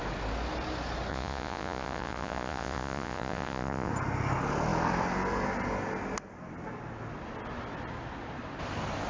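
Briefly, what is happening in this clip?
Street traffic noise.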